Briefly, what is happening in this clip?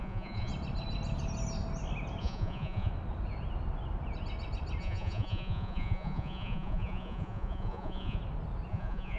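Evening outdoor ambience: a steady low rumble, with small birds chirping and trilling in short, repeated bursts.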